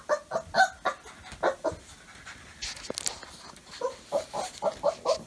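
Clumber spaniel puppies squeaking in strings of short, high calls, several a second, pausing for about two seconds midway before starting up again.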